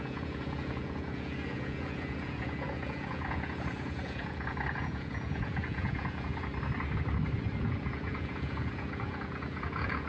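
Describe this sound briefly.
Boat engine running steadily at a low, even drone.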